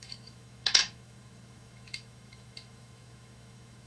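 Small metal jaw-harp parts and a hand tool clicking and clinking against each other and the wooden work board: one sharp clack about a second in, then a few lighter ticks.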